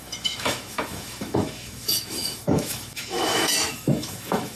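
Knife and fork clinking and scraping on a china plate as a piece of meat is cut, with scattered sharp knocks and brief ringing clinks of tableware at the table.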